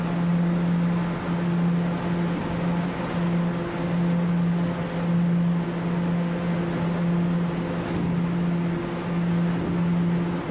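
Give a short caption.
Kawasaki R211A subway car standing in the station with its doors open, its onboard equipment giving off a loud, steady electric hum over a rushing background noise.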